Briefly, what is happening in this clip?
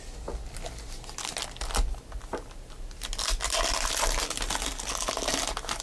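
Foil trading-card packs being torn open and their wrappers crinkled, with scattered light clicks of cards being handled.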